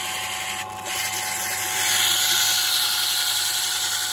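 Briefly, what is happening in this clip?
Wood lathe running with a steady motor hum while sandpaper is held against the spinning turned wooden vessel, giving a continuous rubbing hiss.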